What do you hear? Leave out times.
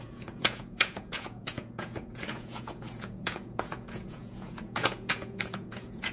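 A tarot card deck being shuffled by hand, overhand rather than riffled.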